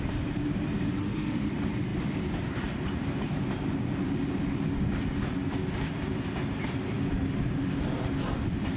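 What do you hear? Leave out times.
Freight train of flat wagons rolling slowly past, steel wheels clicking and clattering over the rail joints, over the steady low drone of the M62 diesel locomotive's two-stroke V12 engine working as it pulls the train away.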